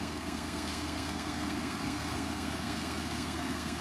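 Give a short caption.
Heavy construction machine's diesel engine running steadily with a low hum.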